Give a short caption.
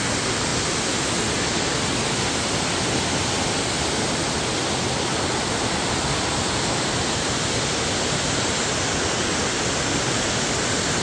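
Waterfall rushing with a steady, even noise.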